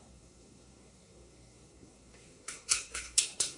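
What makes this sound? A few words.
fork whisking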